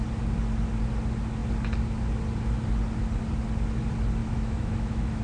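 Steady low hum with hiss, with a faint short sound about one and a half seconds in.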